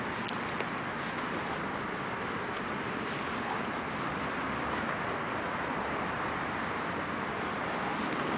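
Small birds giving high, thin, downward-sweeping chirps in short runs of two or three, four times over, against faint steady background noise.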